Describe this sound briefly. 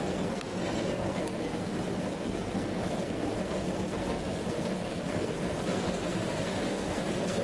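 Heavy farm machinery running steadily, a continuous loud mechanical din with a constant low hum.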